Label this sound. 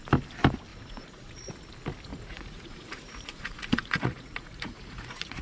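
crabs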